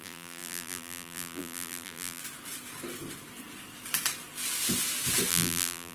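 Plastic bag crinkling and faint scraping as a small knife is worked at a root inside it, with a louder burst of crinkling from about three and a half seconds in and a few soft knocks as the bag is set down on the table.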